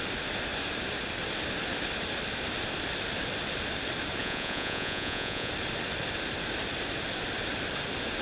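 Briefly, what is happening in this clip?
Fast stream water rushing over rocks through white-water rapids, a steady, even rushing noise.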